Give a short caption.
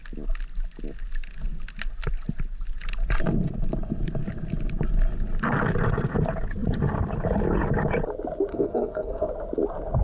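Underwater water noise picked up by a submerged action camera, with bubbling and sloshing.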